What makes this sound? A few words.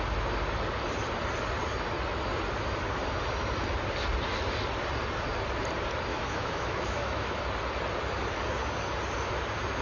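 river water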